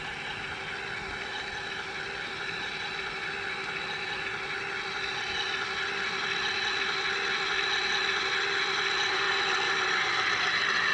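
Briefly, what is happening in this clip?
Simulated engine sound from a Zimo sound decoder in a G-scale Bachmann Davenport model locomotive, running steadily as the locomotive moves, growing gradually louder as it approaches.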